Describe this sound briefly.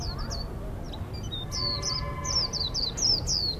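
Small yellow cage bird singing rapid runs of short, high, thin notes, each slurring downward.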